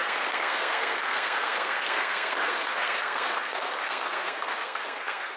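Audience applauding steadily, a dense even clatter of many hands clapping, tapering slightly and then cutting off suddenly near the end.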